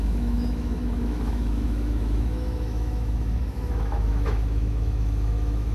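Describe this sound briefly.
Volvo crawler excavator's diesel engine running close by, a steady deep rumble, with a few sharp knocks spread through.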